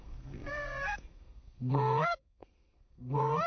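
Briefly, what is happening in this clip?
Loud Canada goose honking: about four calls, each a short low note breaking up into a higher honk.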